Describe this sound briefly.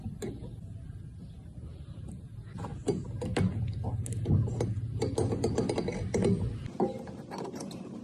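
Small metal clicks, taps and scrapes of hand work on a cast-iron brake master cylinder: the piston and a thin pick working at the cylinder bore.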